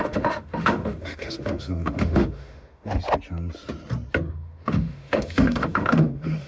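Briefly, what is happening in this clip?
A new plastic boiler sump being fed up into place under the heat exchanger, knocking and scraping against the casing and pipework in a steady run of clacks and rubs.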